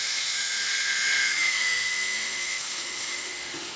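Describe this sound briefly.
N-gauge model trains running on the layout: a steady rushing hiss of small metal wheels rolling on the track, with the faint whine of the locomotives' electric motors drifting slowly in pitch.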